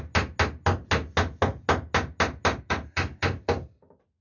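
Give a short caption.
A hammer peening a rivet through the lapped planks of a wooden dory.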